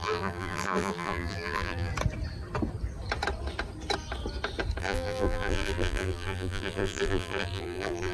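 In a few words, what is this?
screwdriver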